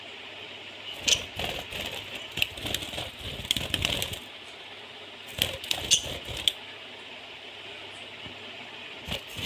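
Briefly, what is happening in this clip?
Pet budgerigars chirping and chattering in a wire cage in several bursts, with sharp clicks and rattles as they move about the cage.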